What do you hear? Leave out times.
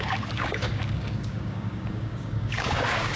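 A small snook thrashing and splashing at the water's surface beside the boat as it is landed by hand, in several short splashes.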